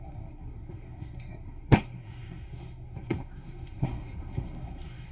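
One loud, sharp knock about two seconds in, then two lighter knocks and a few small clicks, as a plastic jug of soap batter is handled and set down on a stainless-steel bench.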